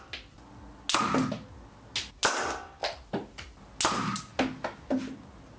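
A homemade syringe minigun firing shot after shot: ethyl-alcohol vapour in each syringe barrel is lit by a piezo-igniter spark and pops, driving out a plastic plunger bullet. About ten sharp pops come at uneven intervals, some with a short ringing tail, and they stop a little after five seconds in.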